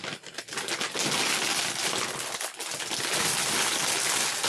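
Plastic packaging crinkling and rustling as a cellophane-wrapped pack of plastic zipper file pockets is pulled out of a plastic shipping bag.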